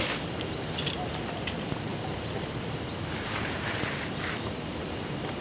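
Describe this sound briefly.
Soft rustling of dry pine needles and leaf litter as a person steps about and sets a foam sit pad down on the ground.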